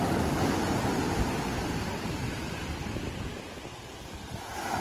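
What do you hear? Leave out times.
Ocean surf breaking and washing up a sandy beach, with wind on the microphone.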